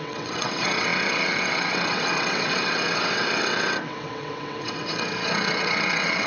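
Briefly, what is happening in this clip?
A wood lathe running while a gouge cuts a cove into the spinning wooden handle, making a steady rasping hiss over the lathe's hum.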